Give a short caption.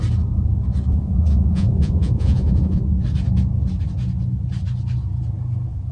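Paintbrush bristles stroking and dabbing acrylic paint onto a canvas.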